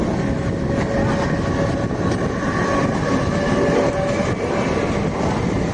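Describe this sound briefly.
Mumbai suburban electric local train running on the rails, heard close up from a train doorway: a steady loud rumble and rattle of wheels on track.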